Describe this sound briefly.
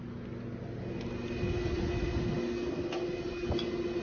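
Natural gas generator engine running with a steady low hum.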